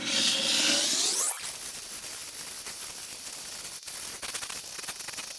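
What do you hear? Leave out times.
A stone being ground and polished on the wet 1200-grit wheel of a six-wheel combination lapidary cabbing machine.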